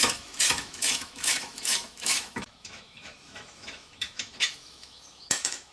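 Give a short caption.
Ratcheting wrench clicking in two quick runs.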